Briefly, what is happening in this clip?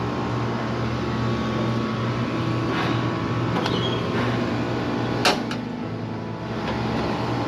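A steady low machine hum, with a few sharp metallic clicks from hand tools working on the air conditioner's outdoor unit.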